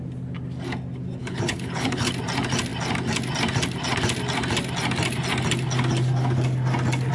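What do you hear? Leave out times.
Hand-cranked cobbler's patcher sewing machine stitching leather.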